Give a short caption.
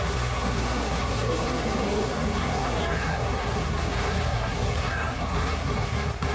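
Diesel tractor engines of a Swaraj 744 FE and a Mahindra 575 DI running hard in the field.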